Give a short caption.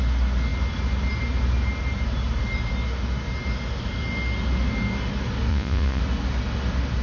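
Steady low rumble of background noise.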